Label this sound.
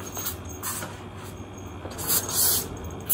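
cat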